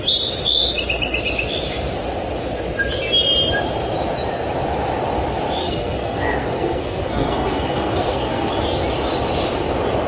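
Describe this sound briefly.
Small birds chirping and calling in short clusters, over a steady low background noise.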